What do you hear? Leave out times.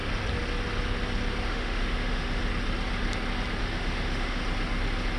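Nissan NT400 Cabstar's diesel engine running steadily, driving the Isoli PT160 boom lift's hydraulics while the boom is raised.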